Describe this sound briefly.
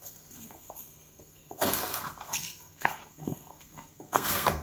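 Stainless steel hawkbill knife scraping and prying coconut meat away from the inside of the shell.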